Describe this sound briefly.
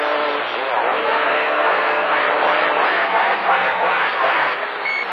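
CB radio skip reception on channel 28: distant voices come and go, barely intelligible under heavy static hiss.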